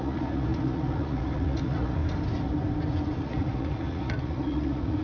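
A steady mechanical hum over a low rumble, with a few light clicks.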